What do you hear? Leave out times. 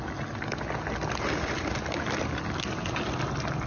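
Pot of water boiling hard on a stovetop: a dense bubbling crackle with many small pops.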